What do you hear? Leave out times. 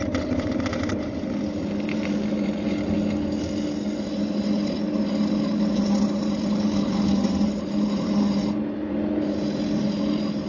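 Wood lathe spinning a wood-and-epoxy-resin vase blank while a turning tool cuts it: a steady motor hum under a scraping cutting noise.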